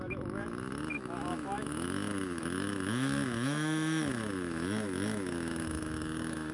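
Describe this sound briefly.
Small nitro glow engine of an RC model plane being started. Scattered clicks and knocks come first.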